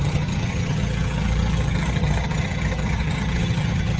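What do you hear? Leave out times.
1954 Volkswagen Barndoor bus's air-cooled flat-four engine, fitted with a performance cam and straight-cut gears, idling steadily.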